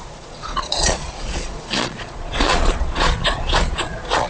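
A person biting into and chewing a freshly fried breaded pork cutlet (tonkatsu), its crisp coating crunching between the teeth in a string of irregular crunches starting about a second in.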